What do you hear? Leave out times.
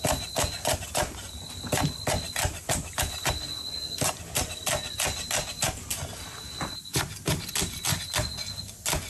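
Cleaver chopping bird's eye chillies and garlic on a wooden chopping block.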